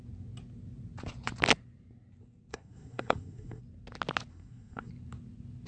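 Sharp metal clicks and short scrapes as the parts of a Hornady Camlock case trimmer and a brass rifle case are slid and seated by hand, over a steady low hum. The loudest cluster of clicks comes about one and a half seconds in, with scattered single clicks after.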